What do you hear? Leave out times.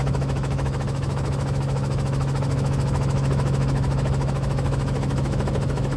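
Helicopter engine and rotors running steadily, heard from inside the cabin as a constant low drone with a strong, unchanging hum, as the helicopter descends to land.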